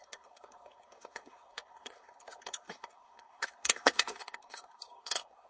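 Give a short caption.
Plastic casing parts and top cover of a Pantum P2516 laser printer being handled and fitted together.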